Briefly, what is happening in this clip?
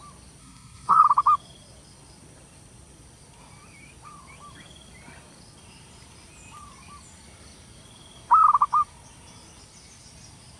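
Zebra dove (perkutut) calling.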